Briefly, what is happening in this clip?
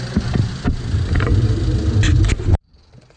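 Small live-steam model locomotive and its carriages running along the garden railway track: a low rumble with scattered clicks.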